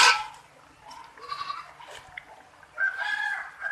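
Farm animal calls: a loud, short call right at the start and a longer, fainter pitched call about three seconds in.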